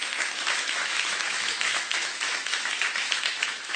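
Audience applauding, a steady round of many hands clapping.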